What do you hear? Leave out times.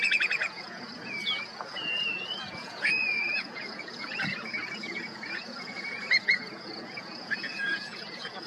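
A mixed flock of shorebirds calling.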